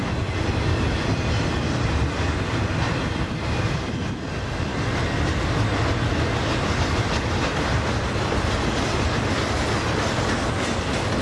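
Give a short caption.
Loaded double-stack container well cars of a freight train rolling past, a steady rumble of steel wheels on rail with a continuous run of clicks over the rail joints.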